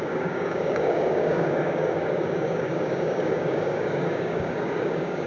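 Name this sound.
ambient noise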